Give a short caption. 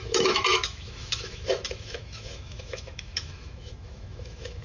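Irregular clusters of sharp clicks and metallic clinks as a wheel center cap is pushed, turned and tapped against the alloy wheel's hub to line up its grooves and snap it in, with pauses between tries. The cap is not yet fully seated.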